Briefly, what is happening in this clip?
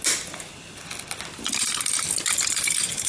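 Steel parts of a Norinco 213 pistol handled during reassembly.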